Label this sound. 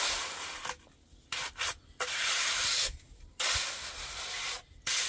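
trowel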